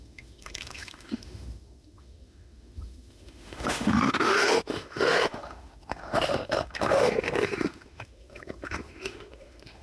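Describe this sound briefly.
A hand working in a water-filled hole in a mud bank: wet squelching and sloshing of mud and water. It comes in a few loud bursts.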